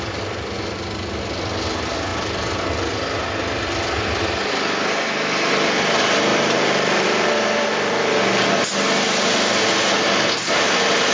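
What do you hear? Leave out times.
Pressure washer running, with its lance blasting water onto a concrete pad.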